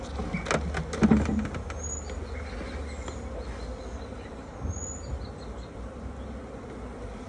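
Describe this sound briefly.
Honeybees buzzing steadily around an opened hive.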